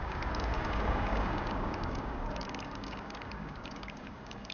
Rte de Seyssel, Chindrieux, France - Bassin de Praz
Le bassin fontaine de Praz au bord de la RD 991 construit en 1877 c'est l'année de l'invention de l'enregistrement sonore par Thomas Edison et Charles Cros. Une belle halte pour les cyclistes assoiffés. des fagots d'osier baignent dans l'eau.
France métropolitaine, France, July 2022